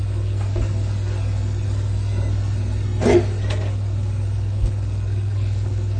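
A steady low hum, with a few light knocks and a louder brief clatter about three seconds in, as someone handles things at the fridge.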